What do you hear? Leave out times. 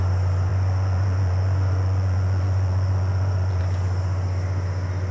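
Crickets trilling steadily in the background over a constant low hum.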